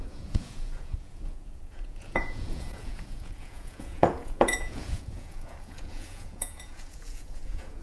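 A hand mixes crumbly flour dough in a glass mixing bowl, the bowl giving several sharp clinks that ring briefly, with rustling of the dough in between.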